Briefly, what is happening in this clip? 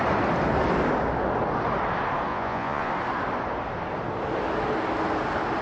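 Road traffic on a dual carriageway.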